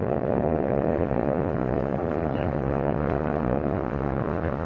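Steady, low rushing noise of wind buffeting the microphone.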